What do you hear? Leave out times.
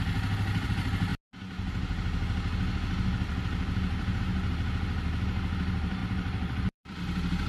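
Jawa motorcycle's single-cylinder engine idling steadily, the exhaust note even with no revving.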